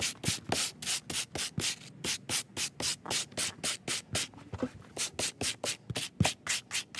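Steel wire brush scrubbed rapidly back and forth over a Velcro (hook-and-loop) strip, a scratchy stroke about four times a second with a short pause a little past halfway. The brushing combs lint out of the hooks to renew their grip.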